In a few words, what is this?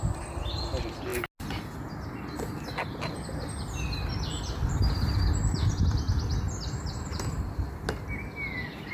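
birds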